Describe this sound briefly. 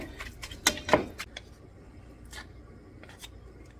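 Plastic meat chopper mashing and scraping ground beef and sausage against a nonstick pot.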